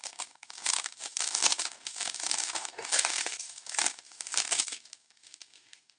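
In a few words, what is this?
cellophane wrap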